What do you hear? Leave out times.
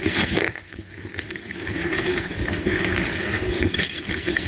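Mountain bike rolling over a rough dirt singletrack, heard through a camera mounted on the bike.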